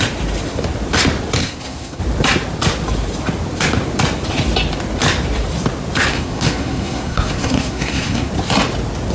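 A deck of Symbolon oracle cards being shuffled by hand: faint, irregular card taps and slaps, about one or two a second.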